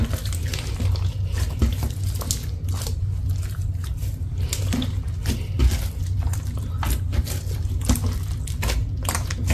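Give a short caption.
Thick mixed slime with small foam beads in it, kneaded and stretched by hand: a steady run of small wet clicks, pops and crackles.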